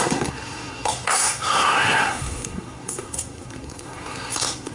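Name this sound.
cardboard box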